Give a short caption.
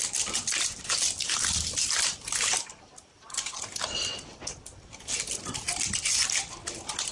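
Thin wires and stripped plastic cable being handled and threaded by hand: a faint, irregular crinkling and rustling made of many small crackles that come in clusters.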